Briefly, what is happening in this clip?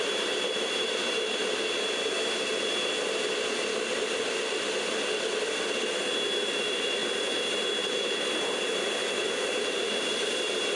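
Homemade gas forge running with a vacuum cleaner as its blower: a loud, steady rushing noise with a thin, unchanging high whine over it.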